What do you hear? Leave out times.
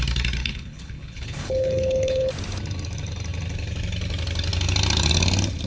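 Motorcycle engines idling and pulling away.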